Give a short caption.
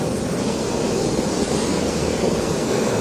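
CV-22 Osprey tilt-rotor aircraft running, a steady dense noise of turbine engines and proprotors that changes in character a few times.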